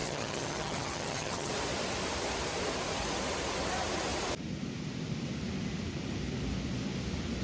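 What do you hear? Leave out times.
Kempty Falls waterfall pouring into its plunge pool: a loud, steady rush of falling water.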